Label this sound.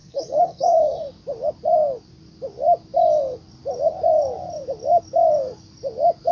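dove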